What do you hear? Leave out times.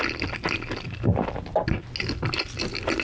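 Close-miked chewing with many short, sharp crunches.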